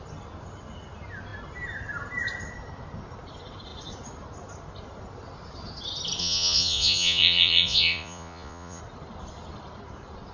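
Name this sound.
insects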